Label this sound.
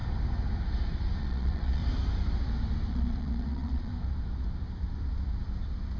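car interior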